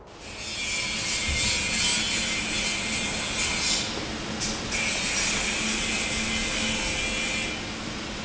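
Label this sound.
machinery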